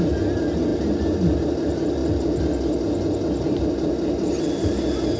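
Radio-controlled hydraulic excavator working, its pump and motors giving a steady mechanical hum and whir, with a couple of brief pitch dips near the start as it takes load.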